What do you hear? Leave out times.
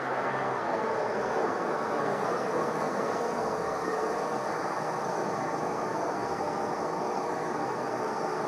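TOS SN63B gear-head lathe running under a turning cut, a carbide insert taking a heavy cut on a steel wheel hub, with a steady machine hum and the hiss of chips.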